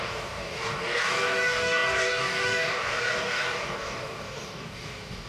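Steam locomotive whistle sounding several tones at once: the end of one blast, then a longer blast that fades away, over steady train running noise.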